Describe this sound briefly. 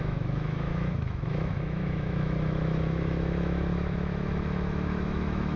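Motorcycle engine running steadily under way, with road and wind noise.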